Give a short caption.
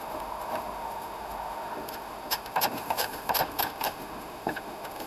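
Throwing knives being pulled out of a wooden plank target and clinking against one another in the hand.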